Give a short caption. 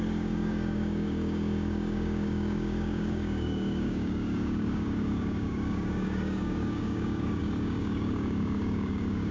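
CFMoto 1000 ATV engine running continuously while riding, its pitch rising and falling gently as the throttle changes.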